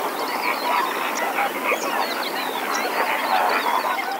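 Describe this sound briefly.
Dense chorus of many animals calling at once, a continuous mass of short overlapping squeaks and chirps.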